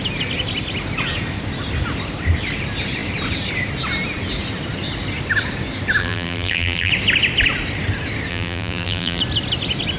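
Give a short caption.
Dawn chorus: many songbirds singing at once.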